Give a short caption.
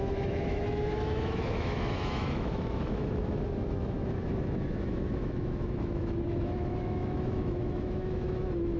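Sport motorcycle engine heard from its own onboard camera at track speed.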